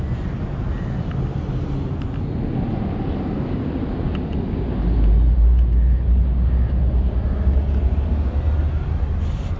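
Outdoor street ambience: a continuous low rumble that grows louder about halfway through.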